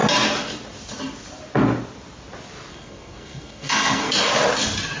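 Granulated sugar poured from a small glass into a large plastic mixing bowl: a short rustling hiss at the start and a longer one near the end, with a single sharp knock in between.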